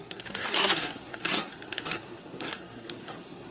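Thin plastic bag rustling and crinkling in irregular bursts as a hand opens it and pulls at the cloth bundle inside.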